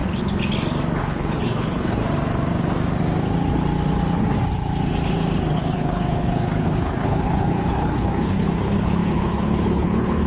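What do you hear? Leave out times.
Go-kart engine running hard on track, its pitch climbing as the kart accelerates and dropping back several times as it slows for corners.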